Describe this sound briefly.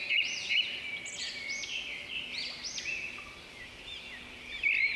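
Birds chirping in bursts of quick, high notes, several runs of them through the stretch, over a faint steady hum.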